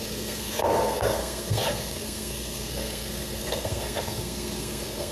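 Kitchen knife slicing through a tomato and knocking on the cutting board: a few sharp knocks about half a second in, then lighter taps later, over a faint steady hum.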